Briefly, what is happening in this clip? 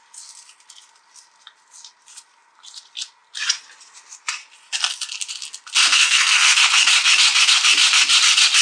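Silicon carbide sandpaper rubbed by hand against a metal jaw piece of an old wrench in quick back-and-forth strokes.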